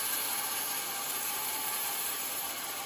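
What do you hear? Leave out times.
Sawmill band saw cutting teak boards: a steady, loud sawing noise.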